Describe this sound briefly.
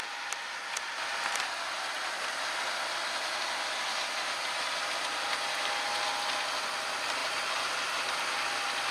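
John Deere 6250R tractor's six-cylinder diesel engine working steadily under load as it pulls a seven-furrow reversible plough through the ground.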